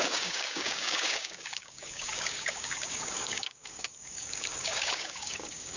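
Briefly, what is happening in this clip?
A steady, high-pitched chorus of insects, with intermittent splashing and knocking from a bass being fought and landed beside a small boat.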